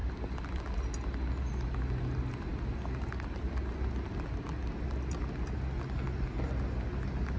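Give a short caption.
Steady low rumble of regional trains moving through a railway station, under an even hiss like rain.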